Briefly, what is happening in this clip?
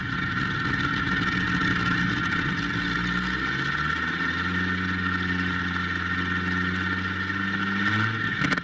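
Rolls-Royce Griffon Mk58 36.7-litre V12 aero engine running and driving its propeller, with the throttle worked up and down.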